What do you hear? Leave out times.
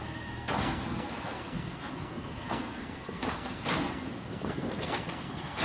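CNG-powered Autocar side-load garbage truck working the curb: its engine revs up and down as the automated arm lifts and dumps a cart.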